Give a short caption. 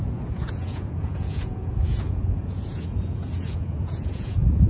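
Steady low city rumble, with light rustling and clicking from hands working on flowering plants.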